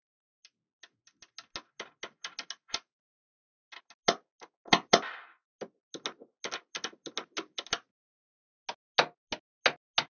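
Small magnetic balls clicking sharply as they snap onto one another, in quick runs of clicks with short pauses between. There is a brief rattle about halfway through.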